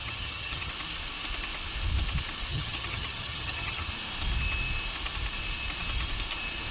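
Steady outdoor background hiss, with a few low rumbles about two and four and a half seconds in and some faint scattered ticks.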